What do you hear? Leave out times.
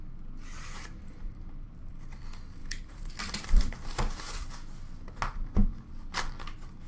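An Upper Deck Series 1 hockey card box being torn open and its foil packs handled: scratchy tearing and rustling of cardboard and crinkling foil wrappers, with many small clicks.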